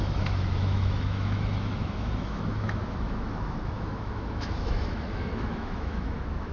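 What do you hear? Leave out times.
Street traffic on a city street: a steady low rumble of cars.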